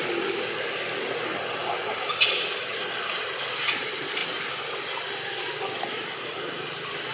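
Insects droning in one steady, high-pitched tone over a background hiss, with a few faint clicks about two and four seconds in.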